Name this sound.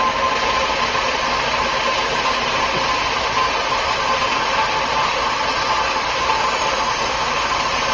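bandsaw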